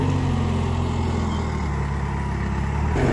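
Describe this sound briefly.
Diesel engine of a JLG G5-18A compact telehandler running and revving up and down as its grapple bucket works the dirt. The engine note climbs and sags as the hydraulics take load.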